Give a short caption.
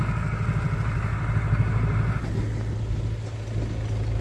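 Diesel engines of a Bull backhoe loader and farm tractors running steadily, with a strong low hum.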